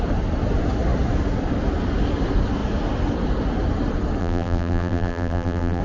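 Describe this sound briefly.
Steady city street ambience: a constant low rumble of distant traffic and urban noise.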